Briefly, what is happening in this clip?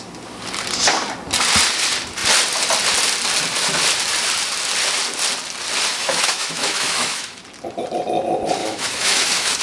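Clear plastic bag wrapping crinkling and crackling as it is pulled and torn off a new metal-cutting chop saw, in uneven loud bursts.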